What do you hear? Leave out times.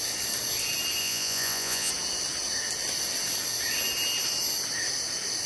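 Steady, high-pitched drone of forest insects.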